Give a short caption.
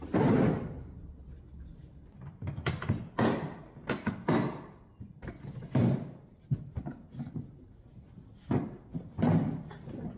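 Hard plastic tool cases set down and shoved into a pickup truck's steel bed: a series of sharp knocks and thumps.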